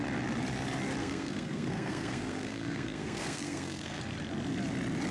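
Several motocross bike engines running hard at once, each one's pitch rising and falling as the riders open and close the throttle, the notes crossing over one another.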